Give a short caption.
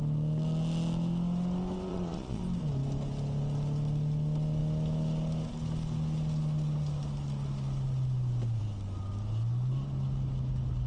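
BMW 323ti's 2.5-litre straight-six engine under hard acceleration, heard inside the cabin.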